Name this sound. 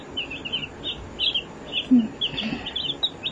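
chick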